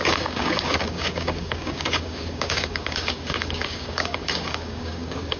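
A sheet of origami paper being folded and creased by hand: irregular small clicks and taps as the paper is pressed and handled, the sharpest a little under two and a half seconds in.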